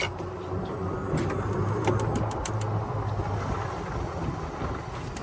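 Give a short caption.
Kandi 6-passenger golf cart driving along pavement: a steady low hum with a haze of road noise. Scattered light clicks and rattles come from a loose windshield that needs its bottom screws adjusted.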